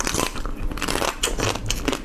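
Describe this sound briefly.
Eating soy-marinated raw crab up close: wet cracks and squelches as the crab body is pulled apart.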